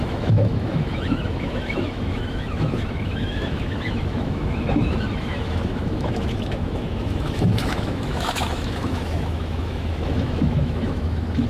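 Wind buffeting the microphone and waves slapping a boat's hull while a hooked tautog is reeled up, with two sharp splashes as the fish breaks the surface about seven seconds in.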